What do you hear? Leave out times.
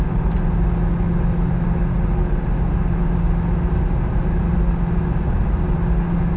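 Boeing 717's rear-mounted Rolls-Royce BR715 turbofan engines running at taxi power, heard inside the cabin close to the engines.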